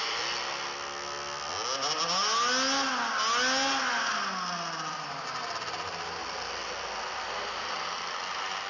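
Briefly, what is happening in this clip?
Minimoto engines running around a track.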